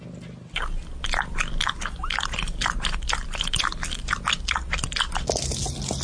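Newborn kitten suckling milk from a nipple-tipped feeding syringe: a quick run of short smacking clicks, several a second. They start about half a second in and stop about a second before the end.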